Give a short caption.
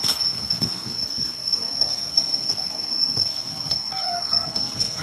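A steady high-pitched whine runs throughout, with faint short chirps and soft rustles and clicks over it.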